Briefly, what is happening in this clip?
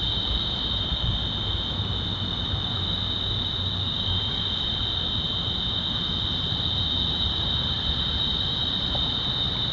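Crickets trilling steadily in a high, continuous chorus, one voice dropping out and coming back now and then, over a low steady rumble.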